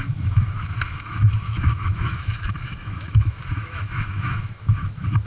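Ghost ASX 4900 mountain bike ridden fast over a bumpy dirt and gravel track, heard from a helmet camera: wind buffeting the microphone as a steady rumble, with tyre hiss and irregular knocks and rattles from the bumps, two of them sharper and louder.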